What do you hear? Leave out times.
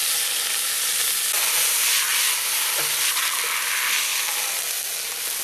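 A marinated beef roast searing in a very hot cast-iron Dutch oven: steady, dense sizzling of meat on hot iron as it is browned at high heat and turned with metal tongs.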